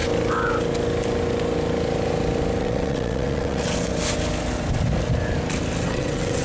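Steady engine hum holding one pitch throughout, with brief crinkling of a plastic bag being handled about three and a half seconds in.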